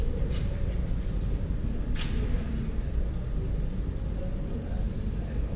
Berlin Bürknerstr., backyard window - Hinterhof / backyard ambience
22:44 Berlin Bürknerstr., backyard window
(remote microphone: AOM5024HDR | RasPi Zero /w IQAudio Zero | 4G modem